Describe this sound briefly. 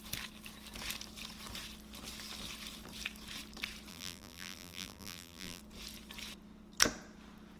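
A crinkle-cut knife slicing through blocks of acorn jelly (dotorimuk) and knocking on an Epicurean cutting board.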